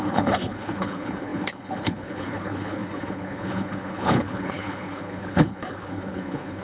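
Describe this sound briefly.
A hammer knocking repeatedly on the steel lift bracket of a pop-up camper's electric lift mechanism, over a steady machine hum.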